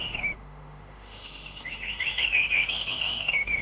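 Small birds chirping: a short run of quick twittering chirps, a pause of about a second, then a longer, denser run of chirps.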